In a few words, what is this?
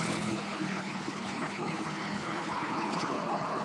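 vehicle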